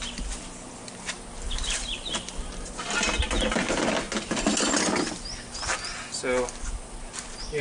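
Rustling and scraping handling noise, loudest for about two seconds a few seconds in, with small birds chirping now and then.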